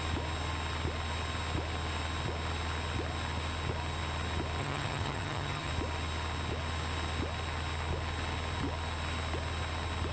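Piper PA-28's piston engine and propeller running steadily in flight, heard inside the cabin as an even drone mixed with airflow noise.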